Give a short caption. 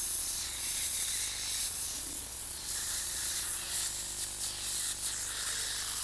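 Spotting-table steam gun hissing in gentle, uneven puffs, its low steam flow heating hydrogen peroxide on a stain.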